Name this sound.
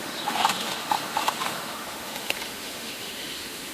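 engine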